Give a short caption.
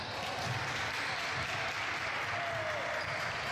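A basketball bouncing on a gym court during a game, with irregular dull thumps over a steady background of noise.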